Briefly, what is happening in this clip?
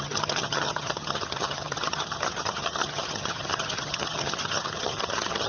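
Heavy rain pattering steadily on a tarp shelter, a dense hiss of fine drop ticks.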